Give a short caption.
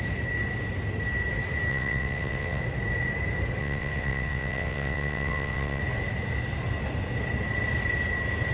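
Intermodal freight train's flatcars loaded with semi-trailers rolling past with a steady low rumble.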